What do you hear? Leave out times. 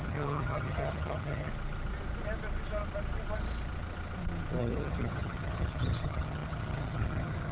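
Game-drive vehicle's engine idling steadily.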